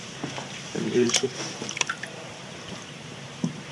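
Water in a plastic storage tub disturbed as a camera water housing is lowered in and held under: a few faint splashes, with short sharp drips or knocks scattered through.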